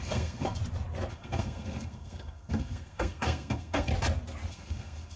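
Fuel pump assembly being worked by hand down into the fuel tank opening: rubbing and scraping, with a few sharp clunks between about two and a half and four seconds in, over a steady low hum.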